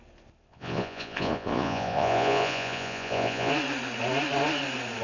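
Stihl string trimmer's small two-stroke engine starting up about one and a half seconds in, then running with its speed wavering up and down. It is being run on the last of its gasoline and two-stroke oil mix until it stalls.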